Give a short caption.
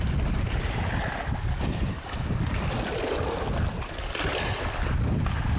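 Wind buffeting the microphone in a heavy, fluctuating rumble, over small waves washing and splashing against shore rocks.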